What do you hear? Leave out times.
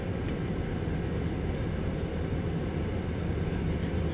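Steady low drone of an Airbus A320 in flight, its engine and airflow noise heard from inside the cabin at a window seat.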